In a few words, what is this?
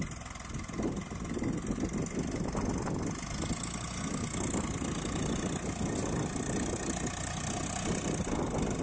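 tractor engine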